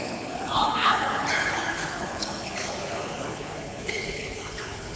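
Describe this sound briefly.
Badminton rackets hitting a shuttlecock: sharp cracks at irregular intervals during rallies, echoing in a large hall, over a background of players' voices.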